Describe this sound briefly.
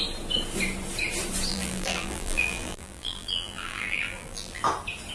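Birds chirping over and over in short, quick calls.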